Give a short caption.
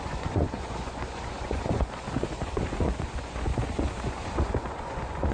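Freight train of tank cars rolling past close by: a steady low rumble from the wheels on the rails, broken by frequent irregular clanks and clicks.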